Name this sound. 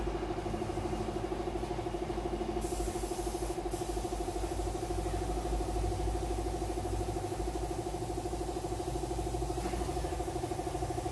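motor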